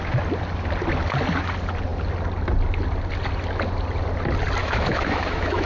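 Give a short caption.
Landing net sloshing and splashing in the water beside the boat while a hooked salmon is fumbled into it, with irregular short splashes and knocks.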